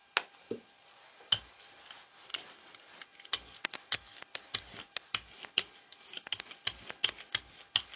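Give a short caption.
Brayer rolling paint out over a gel printing plate: a tacky crackle of many irregular clicks.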